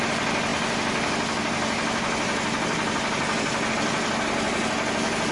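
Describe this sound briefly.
12 HP single-cylinder water-cooled diesel engine running steadily, belt-driving a No. 8 rice huller that is milling paddy, the engine's beat and the huller's running noise together.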